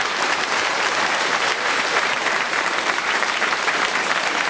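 Audience applauding, a steady dense patter of clapping throughout.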